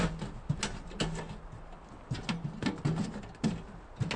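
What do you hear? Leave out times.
Sheet-metal panels of a folding wood stove clinking, clanking and scraping as the stove is unfolded and assembled by hand. Irregular knocks come with a few longer scrapes and quiet gaps between.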